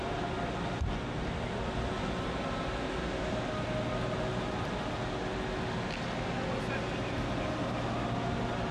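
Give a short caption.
Steady hum of a large roofed ballpark's interior, with faint distant voices of players warming up on the field.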